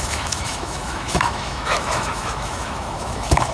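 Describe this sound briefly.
A dog snapping at a bouncing balloon and bumping it up with its snout.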